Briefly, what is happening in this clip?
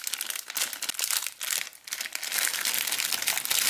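Clear plastic wrapper of a crouton packet being torn open and handled, crinkling and crackling in three long stretches.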